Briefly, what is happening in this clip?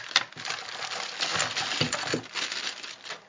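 Clear plastic packaging bag crinkling as it is handled, with scattered sharp clicks.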